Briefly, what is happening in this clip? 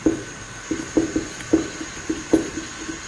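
Marker pen writing on a whiteboard.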